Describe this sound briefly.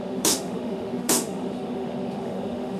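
Hammer striking a dapping punch set on a red-hot railroad spike lying on a steel anvil block: six sharp metallic blows at uneven intervals, punching round depressions deeper into the hot steel. A steady hum runs underneath.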